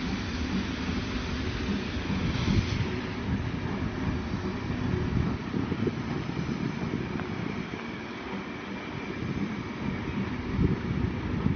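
Passenger coaches of a departing train rolling past: a steady rumble of steel wheels on the rails, with a few louder knocks near the end.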